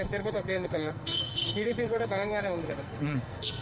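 A man's voice over busy street traffic, with a short vehicle horn toot about one and a half seconds in.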